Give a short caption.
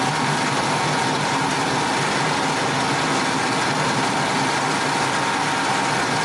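Metal lathe running steadily with a constant high whine, its chuck spinning a welded exhaust manifold while the cutting tool machines the weld flush.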